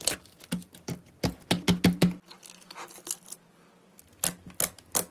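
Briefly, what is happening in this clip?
Blue slime being pressed, kneaded and squeezed by hand, giving off a dense, irregular run of sharp wet clicks and pops.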